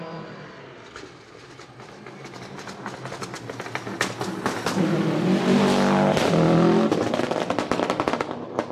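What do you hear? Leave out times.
Rally car engines at full throttle, among them a Porsche 911 and a Subaru Impreza, revving up and dropping back through gear changes as the cars pass one after another.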